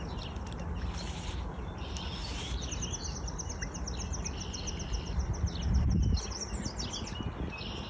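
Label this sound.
songbird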